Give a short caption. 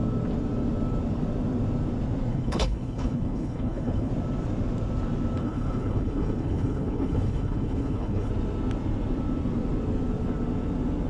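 Steady low rumble of a Boeing 787-9 airliner's cabin, from engine and airflow noise, with a faint steady hum.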